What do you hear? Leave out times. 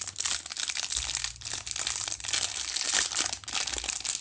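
Thin clear plastic wrapper being crinkled and peeled off a stack of trading cards.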